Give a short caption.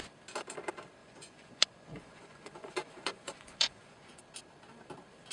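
Phillips screwdriver backing out the side screws of a KitchenAid KV25G stand mixer's head: faint, irregular small metal clicks and ticks, with a couple of sharper clicks.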